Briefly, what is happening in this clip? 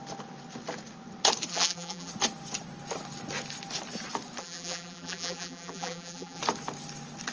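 Crumpled aluminium foil being handled and pulled apart by a gloved hand: irregular crinkling and crackling.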